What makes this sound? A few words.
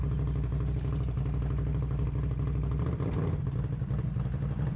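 ATV engine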